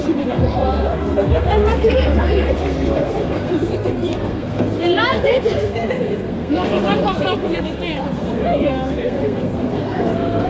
Namur, Belgique - Crowded bars
On the Vegetable-Market Square and gradually walking on the Chanoine-Descamps square. The bars are crowded. They welcome a student population who is already drunk. Many tables are overloaded with the meter, a term we use to describe a meter of beer glasses in a rack. Many students practice the "affond", it's a student tradition which consists of drinking a complete beer as quickly as possible. Then, the glass bottle is shattered on the ground or the plastic crushed with the foot. The atmosphere is crazy and festive, it screams everywhere.